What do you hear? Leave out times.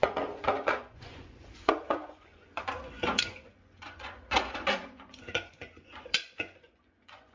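Dishes and cutlery being handled, clinking and knocking against each other in quick, irregular strikes, over a steady low hum.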